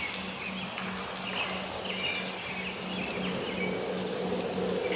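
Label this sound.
blowing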